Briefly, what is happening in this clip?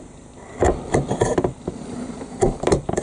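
Hand carving chisel cutting into Amur cork tree wood: irregular sharp clicks and short scraping cuts, often several in quick succession, as wood is pared away.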